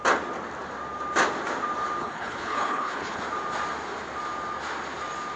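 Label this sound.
backup alarm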